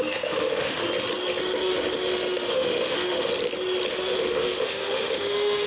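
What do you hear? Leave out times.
Electric hand mixer running, its wire beaters creaming margarine with sugar in a plastic bowl with a steady motor whine and a rattle of beaters against the bowl.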